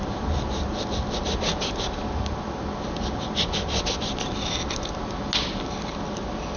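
Knife cutting segments out of a peeled grapefruit: faint, crackly wet snips and scrapes as the blade slides along the membranes, with one sharp click about three-quarters of the way through.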